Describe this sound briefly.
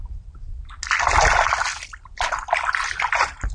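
Shallow water splashing and sloshing in irregular bursts as hands grab a thrashing fish in the water.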